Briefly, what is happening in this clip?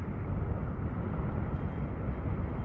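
Steady rush of wind and road noise from a Yamaha Sniper 150 motorcycle ride, picked up by the rider's microphone.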